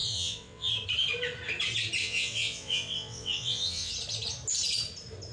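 Caged long-tailed shrike (cendet) singing: fast, chattering runs of short repeated notes, loudest about four and a half seconds in, with a brief lull just before the end.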